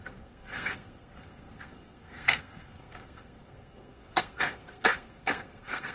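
Cut small king oyster mushrooms tumbling and rustling in a stainless steel bowl as it is shaken by hand, with a sharp tap about two seconds in and a quick run of taps and rustles in the second half.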